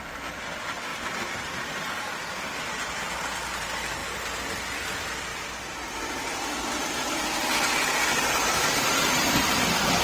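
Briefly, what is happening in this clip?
Marx 1829 plastic steam locomotive, 2731 tender and passenger cars running on three-rail O-gauge tinplate track: a steady whir and clatter of the electric motor and metal wheels on the rails.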